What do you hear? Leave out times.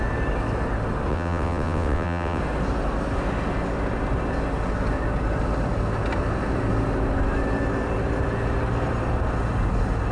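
Steady road and engine noise of a car driving, heard from inside the cabin.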